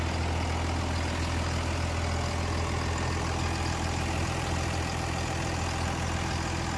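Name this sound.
diesel engine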